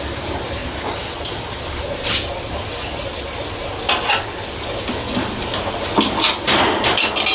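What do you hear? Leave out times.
Pet black crow moving about its wire cage, with scattered sharp metallic clinks and taps of beak and toy against the bars and fittings.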